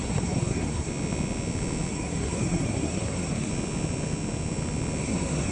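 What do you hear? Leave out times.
Electric motor and propeller of a HobbyZone Super Cub LP radio-controlled plane running steadily in flight, heard from a camera riding on the wing, with a steady high whine over heavy rushing air on the microphone.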